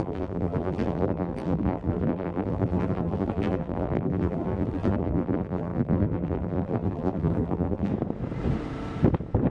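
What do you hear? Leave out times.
Wind rushing over the microphone on a moving ferry's open deck, with the low rumble of the ship underneath.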